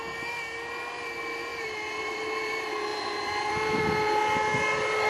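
64 mm electric ducted fan of a foam RC F-22 Raptor model jet giving a steady whine as it flies in slow and low on a landing approach, its nozzle vectored for a short landing. It grows louder near the end as the model comes close.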